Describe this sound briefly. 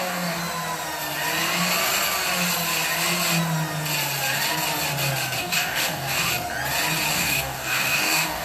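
Jeweller's flexible-shaft rotary tool running a small abrasive stone wheel against a platinum bar, its motor whine rising and falling over and over as the speed changes. The stone is grinding off a folded edge so the bar will not crack or peel when it is rolled.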